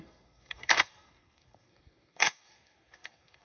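Two short, sharp clacks about a second and a half apart as a 7.62x39 Palmetto State Armory AK rifle is handled and readied to fire.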